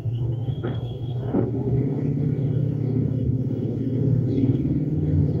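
Steady low rumble of a running motor with a fast, even pulse, growing slightly louder toward the end.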